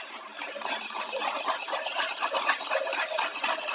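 Pull-cord manual vegetable chopper being pulled again and again, its blades spinning inside the plastic bowl and chopping onions: a fast, uneven run of clicks and rattles starting about half a second in.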